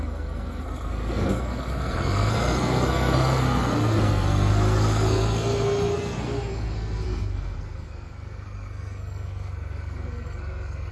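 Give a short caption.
Diesel engines of large fire trucks driving slowly past one after another.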